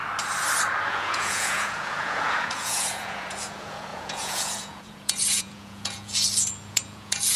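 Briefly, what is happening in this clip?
Scythe blade being sharpened by hand, metal rasping along the edge.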